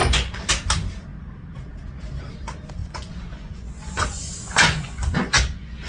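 A front door and its glass storm door being unlatched and opened, with handle and latch clicks and knocks, then the door swung shut with a heavy thump near the end.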